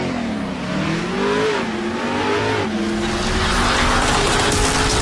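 Car engine revving, its pitch climbing and falling several times, then holding a steady pitch while a rushing noise builds and grows louder over the last second or two.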